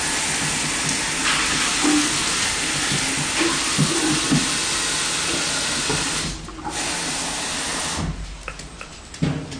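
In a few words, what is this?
water tap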